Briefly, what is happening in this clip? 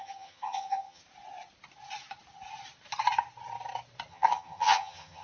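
Metal spoon scraping and tapping against a tin can, repeated clinks and scrapes as the last of the condensed milk is emptied into a pot of coconut milk.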